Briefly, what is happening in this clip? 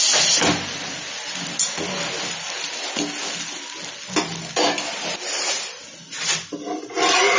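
Steel spatula scraping and tapping on a dosa tawa while a buttered sandwich toasts, with sharp clicks at intervals.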